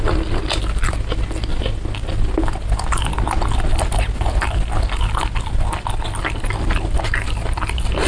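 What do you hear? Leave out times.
Close-miked chewing and crunching of fried jengkol: irregular wet mouth clicks and crackles as the food is bitten and chewed.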